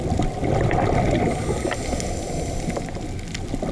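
Underwater sound heard through a submerged camera: a faint, steady, muffled water rumble with scattered light clicks, swelling briefly about a second in.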